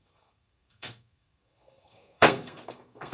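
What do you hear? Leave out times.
Screwdriver working screws out of a microwave oven's sheet-metal casing: scattered metallic clicks, scrapes and knocks.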